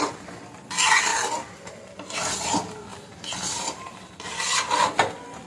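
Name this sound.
spoon stirring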